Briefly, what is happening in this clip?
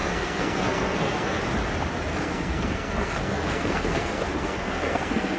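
Sea surf washing on the shore in a steady rush.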